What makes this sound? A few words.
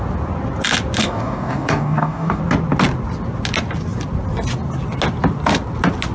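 bumper cover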